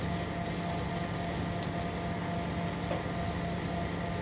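Steady machine-like hum with a low drone and a faint high whine, with a few faint ticks over it.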